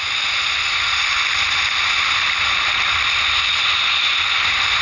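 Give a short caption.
Rushing wind over a helmet-mounted camera's microphone during a skydive and canopy swoop.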